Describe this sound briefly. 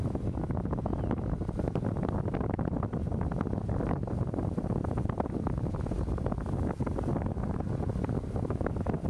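Strong wind buffeting the microphone in a steady low rush, with choppy sea waves washing and breaking over rocks.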